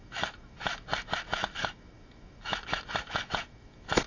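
Airsoft electric rifle firing rapid single shots, three strings of quick snapping pops about four a second. A single much louder sharp crack a little after four seconds stands out.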